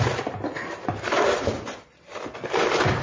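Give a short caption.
Paper rustling in irregular swishes as flour-packet paper is tucked around stacked chapatis in a plastic basin, with a few light taps.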